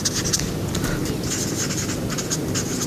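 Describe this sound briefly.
Marker pen writing on paper: faint, quick scratchy strokes as letters are drawn.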